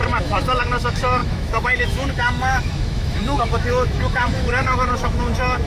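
A man's voice speaking continuously through a handheld megaphone, over a steady low rumble of street traffic.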